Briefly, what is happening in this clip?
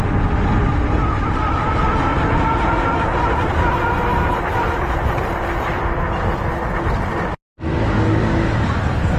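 Heavy wind rush and road noise while riding along a street, with faint whining tones that drift slowly up and down in pitch.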